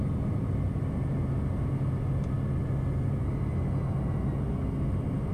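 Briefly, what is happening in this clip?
Piper Meridian's Pratt & Whitney PT6A turboprop engine and propeller running steadily at climb power, heard inside the cockpit as an even drone with a strong low hum.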